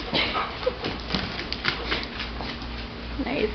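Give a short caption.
A white German shepherd and a chihuahua playing on a hardwood floor: faint scuffling and claws clicking on the wood.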